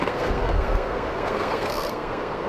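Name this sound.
stream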